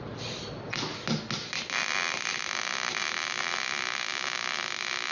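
Welding arc on a steel axle housing: a few short crackles as the arc is struck about a second in, then a steady crackling sizzle of a continuous weld bead from about two seconds in.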